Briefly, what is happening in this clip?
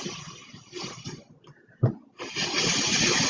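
Air blown hard through a drinking straw onto wet acrylic paint in three long breaths, each a steady hiss.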